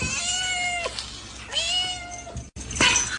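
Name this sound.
cat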